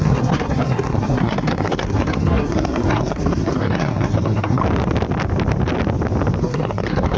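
Strong sea wind buffeting the microphone in constant gusts, a heavy rumbling blast, with waves washing onto the sandy shore underneath.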